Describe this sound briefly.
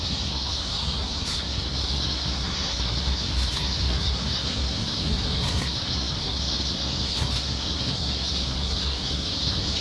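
Outdoor ambience with birds calling now and then over a steady high-pitched hiss and a low hum.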